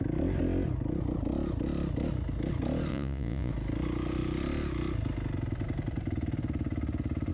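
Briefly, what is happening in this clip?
Off-road dirt bike engine revving up and down again and again as it is ridden along a trail.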